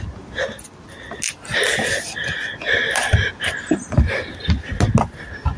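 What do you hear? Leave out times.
Scattered light clicks and knocks of hands handling a homemade wooden level-crossing model and its crossing light.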